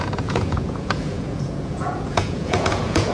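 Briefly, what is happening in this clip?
Scattered light clicks and taps from a plastic water hose and funnel being handled.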